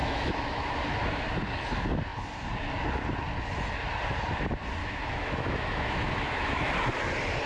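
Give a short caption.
Steady rush of wind on the microphone together with tyre and road noise from a mountain bike riding at speed on asphalt.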